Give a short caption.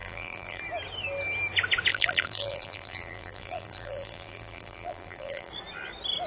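Many birds chirping and calling.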